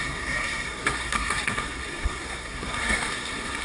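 Water rushing and splashing along the hull of a Grand Surprise sailing yacht as it heels through choppy waves under sail. Three sharp knocks come close together about halfway through.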